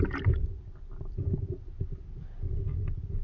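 Water sloshing and churning around a camera held half in and half out of the sea, muffled as if through its waterproof housing, with a few dull knocks as the freediver ducks under the surface.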